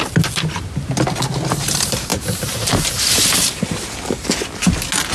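Hand-packing noises: scattered clicks and light knocks of items being handled, with a short rustle of a plastic mailer or paper about three seconds in.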